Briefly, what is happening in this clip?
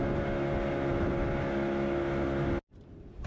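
Small 15-horsepower tiller outboard motor running steadily, pushing the boat along with water rushing past the hull.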